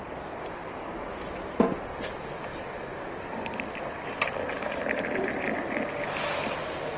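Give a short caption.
Hot water trickling from a samovar's tap into a glass, with a few sharp clicks of glass and metal.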